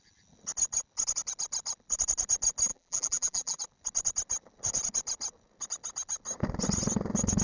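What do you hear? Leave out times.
Great tit nestlings inside a nest box giving rapid, high-pitched begging calls in repeated bursts of quick chirps.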